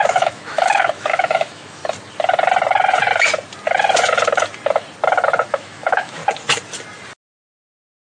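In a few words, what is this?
weasel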